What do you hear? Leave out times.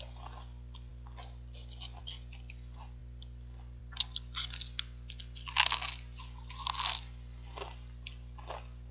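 Pringles potato crisps being bitten and chewed close to the microphone, in irregular bursts of crunching with short quiet gaps between.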